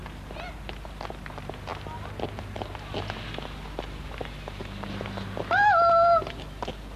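Footsteps of people walking on a pavement, heard as a string of light irregular clicks. About five and a half seconds in comes a loud, high, drawn-out call lasting under a second.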